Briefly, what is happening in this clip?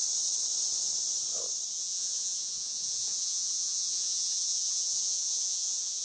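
Chorus of 13-year periodical cicadas (Brood XIX) giving their mating call together: a continuous high-pitched buzzing drone that gently swells and eases.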